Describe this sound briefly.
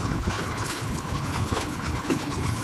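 Cobia center-console boat's engine idling steadily at the dock, with a few light knocks over it.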